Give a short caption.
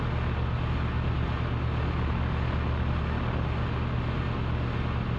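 A compressor running continuously: a steady low motor hum under an even rushing noise, with no change in pitch or level.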